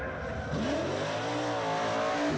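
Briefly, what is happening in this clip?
Engine of a fire drill team's racing rig revving hard down the course, its pitch climbing and falling several times, with a crowd's voices around it.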